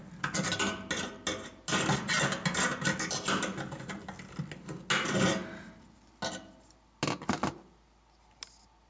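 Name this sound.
hand tools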